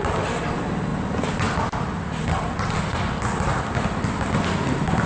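A basketball being dribbled on a hard court: a run of sharp bounces at uneven intervals as a player handles the ball during a pickup game.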